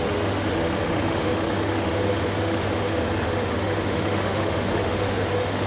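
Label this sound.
air shower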